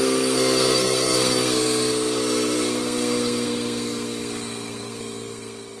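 Audi A5 2.0 TFSI engine through an Armytrix valvetronic exhaust, running at a steady engine speed with an even, unchanging exhaust note that gradually fades out.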